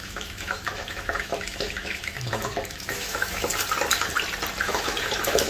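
Tilapia pieces sizzling and crackling in hot cooking oil in a frying pan, the crackle growing louder about halfway through as more pieces go into the oil.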